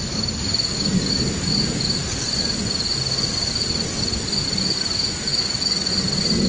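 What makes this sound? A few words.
thunder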